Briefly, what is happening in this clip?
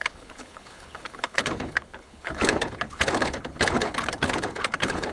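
Hydraulic floor jack being handled and set under a car: irregular metal clanks and rattles from the jack and its handle, with scraping over gravel.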